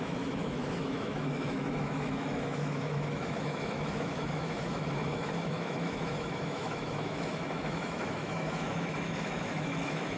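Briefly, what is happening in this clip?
Old metal lathe running steadily, its spindle and chuck turning a long metal bar, with a steady mechanical whine from the headstock gearing.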